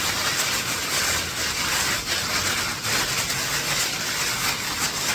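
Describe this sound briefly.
Plastic bag crinkling and rustling in quick irregular bursts as hands squeeze and knead seasoned chicken strips inside it, mixing in the dry spices.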